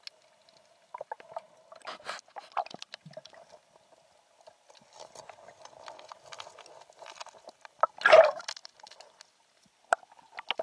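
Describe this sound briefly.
Water sounds in the sea during spearfishing.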